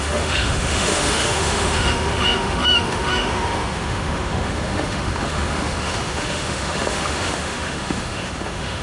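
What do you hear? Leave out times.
Birds chirping again and again in short, quick calls over a low steady hiss of wind and water.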